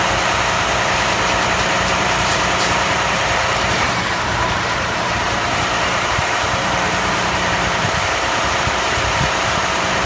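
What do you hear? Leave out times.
Heavy diesel engine of a truck-mounted concrete pump running steadily during a concrete pour, its tone shifting slightly a few times.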